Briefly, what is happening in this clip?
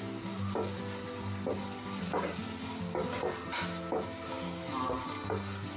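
Browned sliced onions frying in oil in a nonstick pan, stirred with a spatula. There is a light sizzle.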